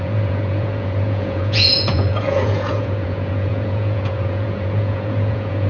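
A long steel ladle scooping thick chutney from a kadhai, clinking sharply once with a short metallic ring about one and a half seconds in, over a steady low hum.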